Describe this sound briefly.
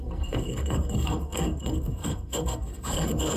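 Hands handling a threaded black iron pipe nipple close to the microphone.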